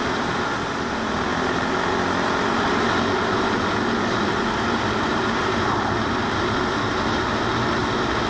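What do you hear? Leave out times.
CCM 644 R30 supermoto's single-cylinder Suzuki-based engine running at road speed under steady throttle, mixed with the rush of wind over a helmet-mounted microphone.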